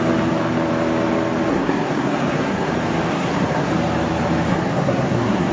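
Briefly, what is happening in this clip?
Steady machine hum from a CNC tool grinder's auxiliary units, its cooling cabinet and coolant-filtration unit, running: an even rush like a fan with several low steady tones.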